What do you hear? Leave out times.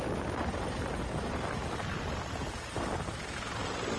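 Bell 412 twin-turbine helicopter running at close range, its four-blade main rotor beating steadily as it hovers low, touches down on its skids and keeps turning on the ground.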